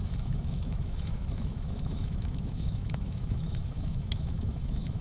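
Log fire crackling: irregular sharp pops and snaps over a steady low rumble of flames.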